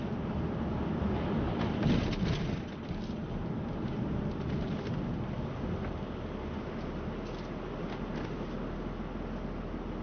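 City street traffic noise: a steady low rumble, with a brief louder swell about one and a half seconds in.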